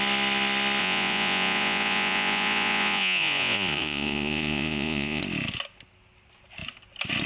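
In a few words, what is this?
brush cutter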